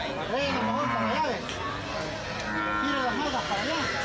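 Cattle mooing: a louder call about half a second in, lasting about a second, and a fainter one near the end, over the steady chatter of a livestock market.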